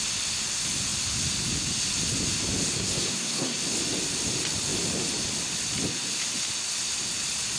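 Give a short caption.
Steady hiss of air escaping from a large 20.8R38 radial tractor tire as it slowly deflates.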